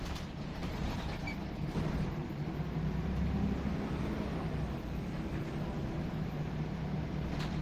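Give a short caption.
Scania L94UB bus's diesel engine working hard under load, heard from the back seat inside the cabin. Its note climbs and drops as the bus accelerates and changes gear, with a few brief rushes of noise.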